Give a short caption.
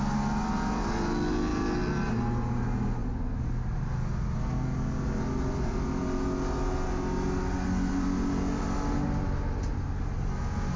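Race car's engine heard from inside the cockpit under full racing load, its note climbing and falling several times as it accelerates and slows through the course, over a constant rumble of road and wind noise.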